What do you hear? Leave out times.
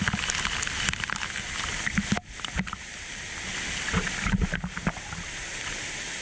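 Waterfall pouring down close by: a dense rush of falling water and spray, with frequent sharp spatters of drops hitting the camera.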